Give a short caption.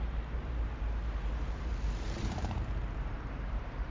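Road traffic passing on a bridge roadway.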